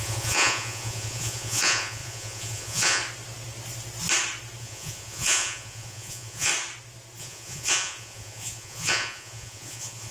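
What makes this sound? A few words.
knife chopping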